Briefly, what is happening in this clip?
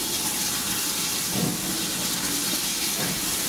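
GWR 5600 class 0-6-2T steam tank locomotive 5643 starting away with its train. A steady hiss of steam comes first.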